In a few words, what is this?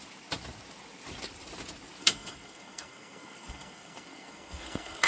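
knocks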